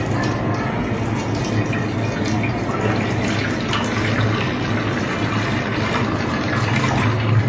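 Carrot and beetroot juice poured in a steady stream from a steel bowl into an iron kadai, splashing into the dark liquid already in the pan.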